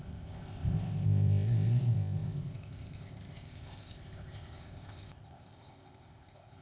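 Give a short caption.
Drag-race cars at the starting line doing a burnout.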